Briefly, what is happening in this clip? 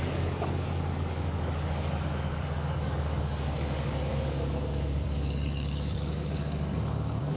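Sports car engines running at low revs as a line of cars rolls slowly past, a steady low drone.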